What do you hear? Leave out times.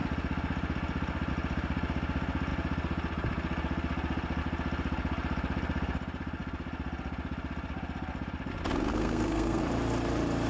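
Woodland Mills HM126 sawmill's 14 hp gas engine running steadily at idle, with a series of sharp taps from wedges being hammered in behind the slab.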